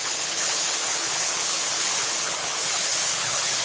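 Loud, steady rushing of wind and water spray around a boat on open, choppy sea.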